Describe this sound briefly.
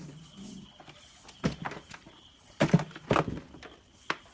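Hands rummaging through a heap of freshly caught prawns and leaves: rustling, with several sharp clatters and knocks at irregular intervals.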